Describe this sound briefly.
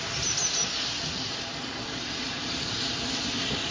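BR Standard Class 7 'Britannia' steam locomotive approaching with a train: a regular beat of exhaust chuffs.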